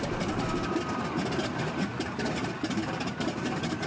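Grumman TBM Avenger's Wright R-2600 fourteen-cylinder radial engine running on the ground, propeller turning, shortly after start-up while it is still smoking; a steady, even drone.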